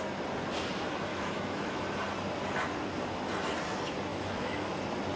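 Steady machine noise from an industrial robot cutting and finishing cell, with short hisses or clicks at irregular intervals about a second apart.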